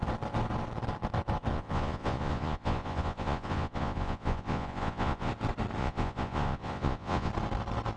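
Wind buffeting an action camera's microphone at riding speed, with rapid irregular thumps over the steady hum of a Honda motorcycle's engine running on a bumpy road.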